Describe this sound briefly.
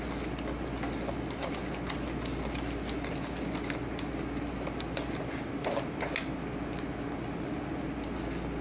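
A metal spoon clinks against a stainless steel mixing bowl a handful of times as a thick creamy filling is stirred and spooned out, over a steady hum of kitchen ventilation.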